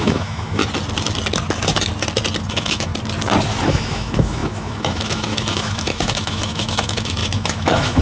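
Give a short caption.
Soapy car sponge being squeezed by hand.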